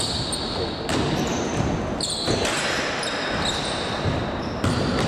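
Basketball game play: a ball bouncing on the court and sneakers squeaking sharply and repeatedly on the floor.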